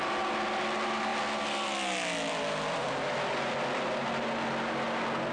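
Racing car engine at high revs passing by at speed, its note gliding down in pitch about two seconds in as it goes past.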